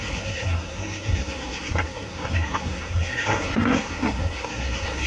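Kitchen knife cutting a red onion held in the hand over a plastic plate: faint, irregular ticks and scrapes over a steady low rumble, with one louder brief sound about four seconds in.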